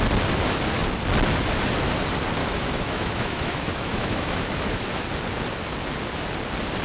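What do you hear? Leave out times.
Strong wind buffeting the microphone.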